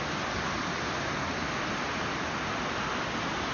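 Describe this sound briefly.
Ocean surf breaking on a sandy beach: a steady, continuous rush of waves.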